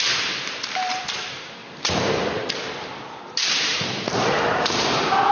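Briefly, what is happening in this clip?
Kendo exchange: bamboo shinai strikes and stamping feet on a wooden floor, with the fencers' kiai shouts, echoing in a large hall.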